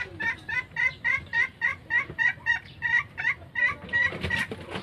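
Chicken clucking in a quick, even run of short high calls, about three to four a second, ending in one longer call, followed by a few soft knocks near the end.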